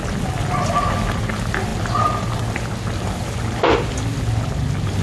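Tomato sauce simmering in a metal pan, bubbling and popping steadily while a spatula stirs the chicken, with one sharp knock of the spatula against the pan about three and a half seconds in.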